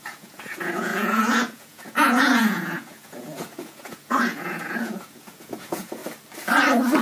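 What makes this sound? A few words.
dog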